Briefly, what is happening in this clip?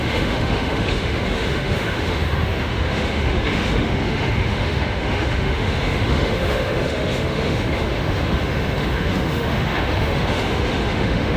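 Two 81 class EMD diesel-electric locomotives pass with their engines running hard.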